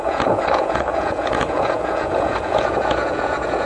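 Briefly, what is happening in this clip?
Model locomotive running along a garden railway: a steady mechanical whirr with scattered sharp clicks as its wheels pass over the track.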